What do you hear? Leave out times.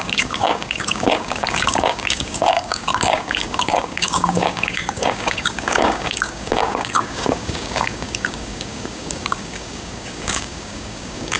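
Close-miked chewing of raw spoon worm (gaebul) sashimi.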